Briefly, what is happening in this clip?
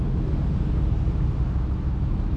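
A steady low engine rumble with an even rushing noise over it, unchanging throughout.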